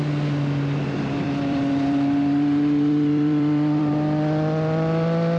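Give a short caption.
Triumph Trident 660's inline three-cylinder engine under way.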